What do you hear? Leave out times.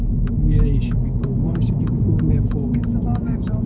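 Car engine and tyre rumble heard from inside the cabin, growing steadily louder as the car accelerates up a slip road onto a dual carriageway. Early on, a run of regular quick clicks from the turn indicator.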